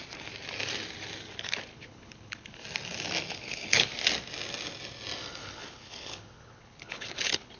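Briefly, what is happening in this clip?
Paper masking tape being peeled and torn off a glass pane along a freshly run silicone joint, crinkling as it comes away.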